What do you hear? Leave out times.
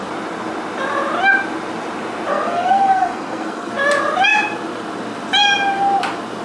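Maine Coon cat meowing over and over.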